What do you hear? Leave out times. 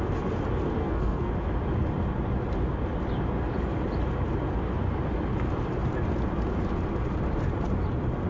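Steady low rumble of a car driving at town speed, heard from inside the cabin: engine and tyre noise on the road.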